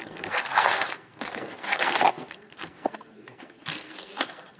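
Cardboard trading-card box being opened and its stack of sealed card packs slid out and set down: scraping and crinkling of cardboard and pack wrappers, in two loud bursts in the first half and a softer one near the end.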